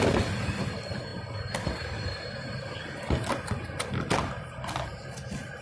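A cardboard phone box being handled as its inner tray is pushed out of the sleeve. Several sharp taps and knocks are heard at irregular intervals, with light scraping between them; the loudest come just after the start and about four seconds in.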